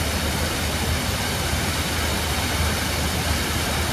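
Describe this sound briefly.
Tempesta Falls rushing steadily in the gorge below, an even, unbroken hiss of falling water with a low rumble underneath.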